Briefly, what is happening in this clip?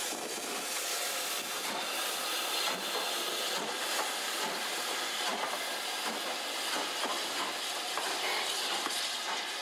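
Steam locomotive letting off steam with a loud, steady hiss carrying a high ringing tone.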